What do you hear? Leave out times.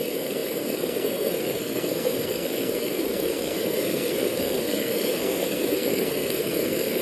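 Loud, steady rush of flood-swollen river rapids churning around a kayak.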